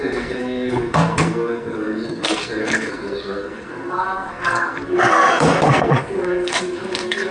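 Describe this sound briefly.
A stainless steel bowl clattering and knocking against a stainless steel sink, a string of sharp knocks at irregular intervals.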